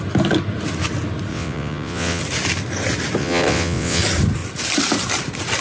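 Plastic bubble wrap rustling and crinkling as it is pulled off a ceramic bowl, with a crackle of small clicks, busiest through the middle.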